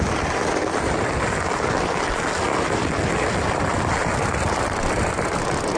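Wide knobby tyres of a Surly Ice Cream Truck fat bike rolling over snow: a steady crunching hiss with small crackles and clicks throughout.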